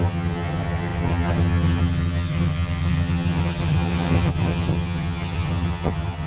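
Road vehicle noise: a loud low rumble with a haze of wind or road noise over it. About one and a half seconds in, a low engine-like drone rises and holds for under two seconds, then fades back into the rumble.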